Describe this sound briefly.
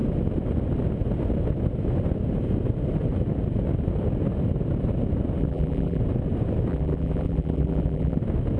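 Motorcycle being ridden at steady speed: a steady rush of wind on the camera's microphone with the bike's running noise underneath.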